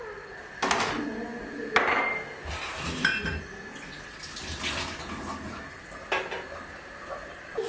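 Kitchen sink sounds: a tap runs briefly while metal bowls and utensils clatter and clink, with several sharp knocks, some ringing.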